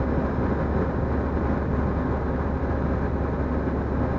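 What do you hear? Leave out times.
Cummins 8.3 diesel engine idling steadily, heard from inside the motorhome cab as an even low hum, while its air compressor builds brake air pressure.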